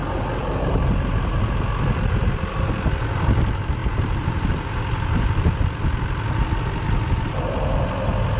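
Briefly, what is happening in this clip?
Duramax turbodiesel V8 idling, heard close up in the open engine bay as a loud, steady run. The AC low-pressure-switch wire is being jumped so the compressor clutch kicks in.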